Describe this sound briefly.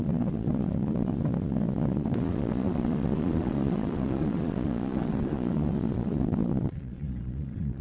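Vehicle driving fast over desert ground, mostly heard as heavy wind rumble on the microphone.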